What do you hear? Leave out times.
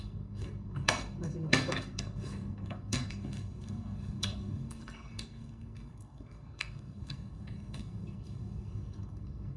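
Close-up eating sounds: biting and chewing food eaten by hand, with many sharp irregular mouth clicks and smacks.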